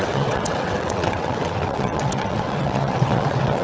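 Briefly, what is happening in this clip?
7mm-scale model train, a long rake of vans behind a steam locomotive, rolling past on the track with a steady rumble and a rhythmic clicking clatter of wheels on rail.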